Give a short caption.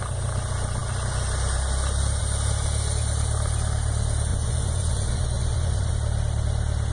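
Piston engine of a high-wing light aircraft running at low taxi power, a steady low drone heard from inside the cabin.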